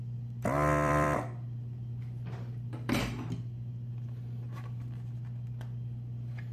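Hakko FR-301 desoldering gun's vacuum pump buzzing loudly for under a second, rising briefly in pitch as it starts, while it sucks the solder off a capacitor lead. About two seconds later there is a single sharp knock, over a steady low hum.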